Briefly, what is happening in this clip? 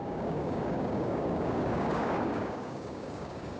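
Dragonfly microlight trike's engine and propeller running at a steady pitch in flight, heard through on-board cameras, with wind noise.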